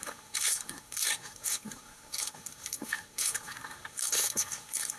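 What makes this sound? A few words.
plastic bag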